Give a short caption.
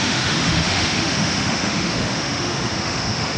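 Sea surf breaking and washing over rocks.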